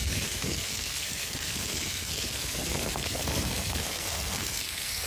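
Fountain jets splashing down onto a shallow paved pool: a steady hiss of falling water.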